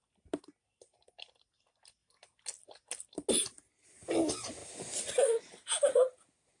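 A boy coughing while eating: one sharp cough about three seconds in, then a run of rough coughs. Small chewing clicks come before the coughing.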